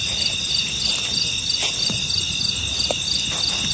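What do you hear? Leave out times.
A steady chorus of night insects, a high pulsing trill that keeps up throughout, with faint scattered crackles from a wood campfire.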